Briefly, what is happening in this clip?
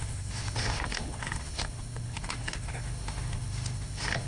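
A homemade Lego-and-rubber-band camera rig scraping, rattling and crackling as it rolls over sand and dry twigs, heard close up through the cheap camera's own microphone over a steady low hum.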